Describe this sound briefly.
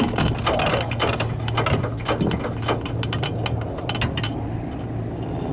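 Sharp metallic clicks and rattles of a passenger's seat-harness buckles and cockpit fittings being fastened in an open-cockpit biplane, in two bursts.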